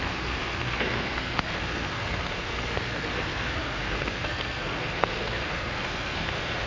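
Steady hiss of an old, worn soundtrack recording, with a few faint clicks scattered through it.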